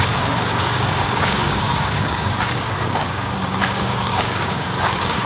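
Clockwork tinplate model steam locomotive running along the track pulling its wagons: a steady whirr from the wound spring motor, with scattered light clicks of wheels on the rails.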